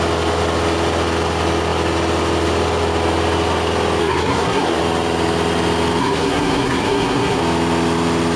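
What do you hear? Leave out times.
Cessna 172's piston engine and propeller droning steadily, heard from inside the cabin in flight, with airflow noise over it.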